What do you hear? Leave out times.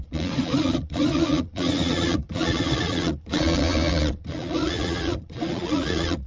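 Drill spinning a hole saw into the plastic HVAC heater box of a 2007 Dodge Ram 3500, cutting an access hole to reach the clogged evaporator.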